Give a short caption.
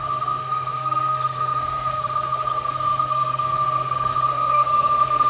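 Train passing with a low rumble and a steady high-pitched squeal, growing gradually louder as it comes closer.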